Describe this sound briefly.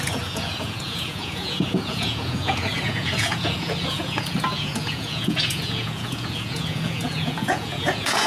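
Chickens clucking and cheeping in short falling chirps, over scattered knocks and clinks of an aluminium cooking pot and its lid being handled and put on.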